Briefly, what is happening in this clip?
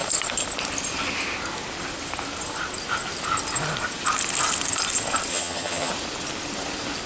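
A group of dogs whimpering and yipping faintly.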